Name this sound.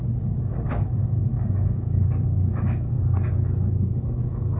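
hum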